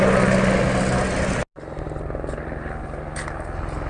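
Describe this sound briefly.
AS350 Écureuil-type single-turbine helicopter lifting off and flying close overhead: a steady rotor and engine drone that grows louder, with a sweeping, phasing sound as it passes nearest.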